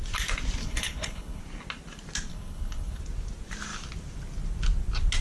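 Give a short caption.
Scattered metallic clicks and clinks of a steel gear puller being unscrewed by hand from a removed clutch bevel gear.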